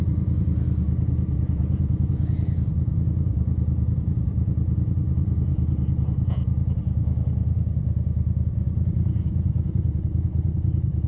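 A side-by-side UTV's engine idling steadily: a low, even rumble with a fast flutter and no revving.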